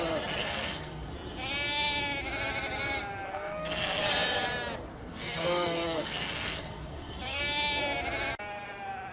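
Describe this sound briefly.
Many sheep bleating, wavering calls overlapping one after another almost without pause.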